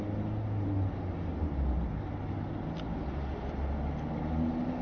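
Class 47 diesel locomotive's Sulzer V12 engine working hard, exhaust smoking, a steady low drone. A few faint high ticks come about three to four seconds in.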